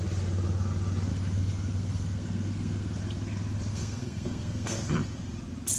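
A motor engine running steadily and dying down over the second half. Two short sharp knocks or clicks come near the end.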